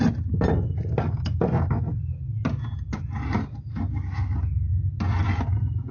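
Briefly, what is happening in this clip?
Loose sheet-steel patch plate clinking and scraping against the rusted car floor pan as it is pressed into place by hand, with a handful of sharp metallic taps and short rubs, over a steady low hum.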